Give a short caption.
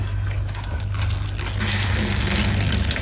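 Water trickling out of a muslin cloth of fresh chhena as it is twisted and squeezed by hand over a colander in a sink, pressing the last water out of the curds. Cloth rustles and light handling knocks come first.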